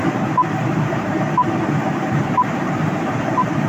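Quiz countdown timer beeping once a second: four short high beeps at an even pace, the last one fainter, over faint steady background hiss.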